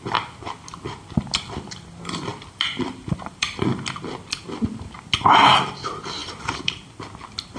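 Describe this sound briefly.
Close-up eating sounds: a spoon scraping and clicking against the food on a banana leaf, with wet chewing and lip-smacking.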